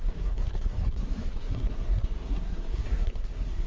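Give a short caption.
Toyota HiAce Commuter van driving, a steady low engine and road rumble heard from inside the cabin.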